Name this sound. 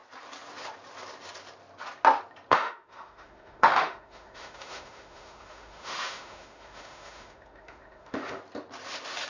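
plastic packaging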